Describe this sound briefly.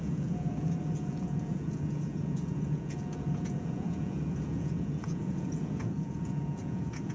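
Steady low rumble inside an Airbus A320's cabin as it taxis on idling jet engines.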